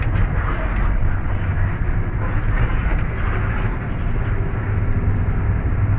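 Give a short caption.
Cabin noise of a coach bus on the move.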